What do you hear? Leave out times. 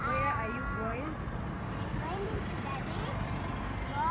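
A young child's high voice talking in short phrases inside a car, over the steady low rumble of the car's cabin noise.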